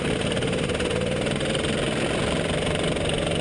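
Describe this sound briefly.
Go-kart engine heard onboard at full running, its note rising and falling with the throttle through the corners.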